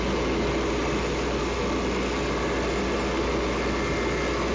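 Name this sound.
wood lathe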